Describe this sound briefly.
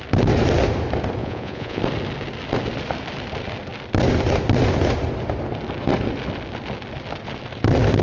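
Daytime fireworks fired from a barge.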